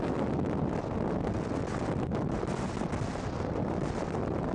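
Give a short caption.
Strong wind buffeting the camcorder's microphone: a loud, dense, steady rush with no distinct tones.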